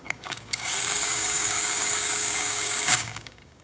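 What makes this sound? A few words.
electric screwdriver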